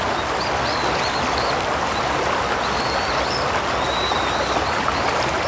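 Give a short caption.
Shallow stream running steadily over stones, an even rushing babble. During the first two-thirds a bird sings a string of short, high whistled notes above the water noise.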